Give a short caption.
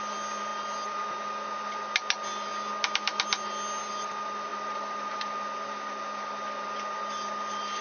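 Steady whirring of a shop machine running.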